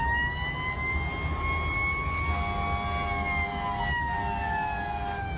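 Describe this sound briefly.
Fire engine siren wailing over the truck's engine and road rumble, heard from inside the cab.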